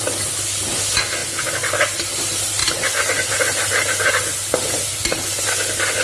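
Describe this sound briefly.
Onions, ginger-garlic paste and green chillies sizzling in oil in an aluminium pressure cooker, with a metal ladle scraping against the pan over and over as the masala is stirred and sautéed.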